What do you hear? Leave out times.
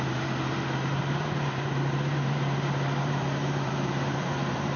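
Crawler excavator's diesel engine running steadily as the machine digs, its low note stepping down and back up a few times.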